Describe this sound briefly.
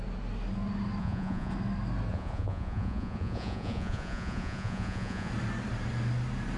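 Tractor engine running steadily, heard from inside the cab as the tractor drives off.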